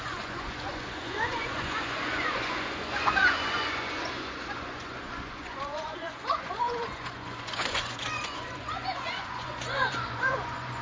monheim, berliner ring, kinder am strasse - monheim, berliner ring, kinder an strasse
afternoon, kids playing on the streets, traffic
soundmap nrw:
social ambiences/ listen to the people - in & outdoor nearfield recordings